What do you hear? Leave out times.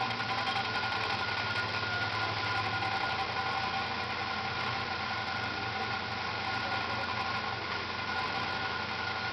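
Steady machinery running in a steel fabrication shop: a constant din with a low hum and several held tones.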